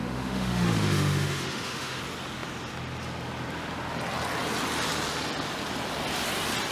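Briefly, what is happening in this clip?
Traffic on a rain-wet street.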